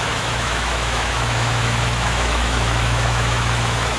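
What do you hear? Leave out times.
Seawater flooding into a ship's boiler room: a steady rush and churn of water that starts suddenly and holds throughout, with a low steady hum beneath it.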